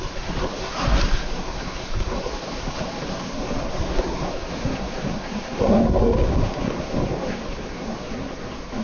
Brady Ave, Bozeman, Montana - Thunderstorm gearing up in Bozeman.
From a bedroom windowsill, a thunderstorm rolls across Bozeman.